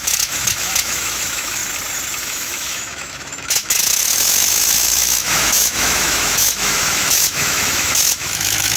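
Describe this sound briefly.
Rotary engine of a WWI-era biplane being started.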